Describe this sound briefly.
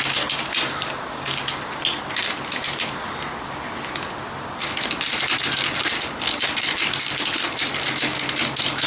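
Socket ratchet wrench clicking as it tightens the centre bolt of a steel hub adapter. A few short runs of clicks come first.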